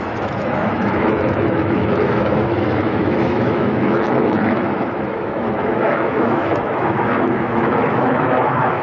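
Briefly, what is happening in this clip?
MiG-29 fighter jet flying a display pass, its twin turbofan engines making a loud, continuous jet noise.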